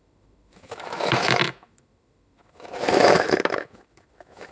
Sound effects > Objects / House appliances
Moving a nail box Recorded with Zoom H2n , edited with RX